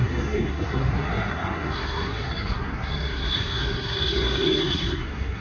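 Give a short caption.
Highway traffic: a steady rush of passing vehicles.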